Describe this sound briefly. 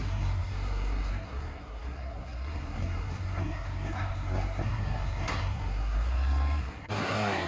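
Garbage truck running close by: steady diesel engine rumble with mechanical noise and a few short knocks, dipping briefly in level a couple of times.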